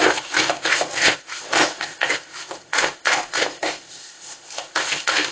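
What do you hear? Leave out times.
A deck of oracle cards shuffled by hand.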